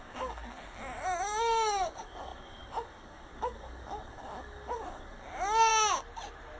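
Infant crying: two long wails, each rising and then falling in pitch, about a second in and again near the end, with short whimpers between.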